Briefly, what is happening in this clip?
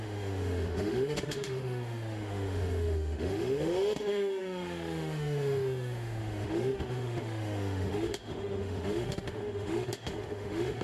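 Ford Focus RS Mk3's 2.3-litre turbocharged four-cylinder, revved while standing still through a Scorpion aftermarket exhaust.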